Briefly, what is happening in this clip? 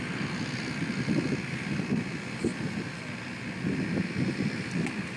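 Steady outdoor background hiss.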